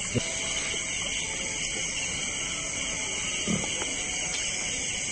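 Night insects, crickets, trilling in a steady high-pitched chorus.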